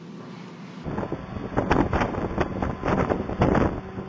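Wind buffeting an outdoor microphone, starting suddenly about a second in and coming in irregular louder gusts.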